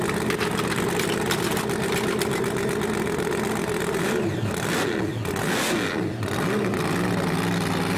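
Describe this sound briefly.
Steady vehicle engine running, rising and falling in pitch as if revving.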